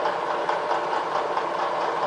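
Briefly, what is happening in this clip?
A long end mill cutting metal on a vertical milling machine as the table moves along on power feed. It makes a steady machine hum with a fast, even chatter from the cutter's teeth.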